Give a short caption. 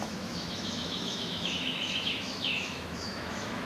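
Small birds chirping in quick repeated high notes over a steady background hiss.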